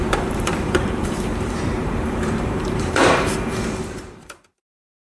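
Polycarbonate diffuser being pressed into an aluminium LED profile, with a few light clicks and one loud snap about three seconds in, over a steady low hum. The sound fades out to silence about four and a half seconds in.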